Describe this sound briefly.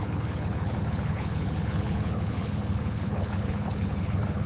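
Pickup truck engine running steadily at low revs while it tows the pontoon boat trailer down the ramp: an even low drone.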